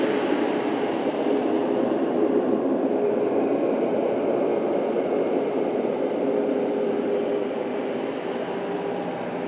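Arena maintenance vehicles running steadily: a tractor engine and the hiss of water spraying from a water truck onto the sand footing, with a faint steady hum, easing slightly near the end.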